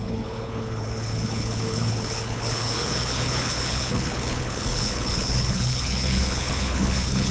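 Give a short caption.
A boat's engine drones steadily under way, with water rushing along the hull and wind noise over it, and a thin high whine sits on top.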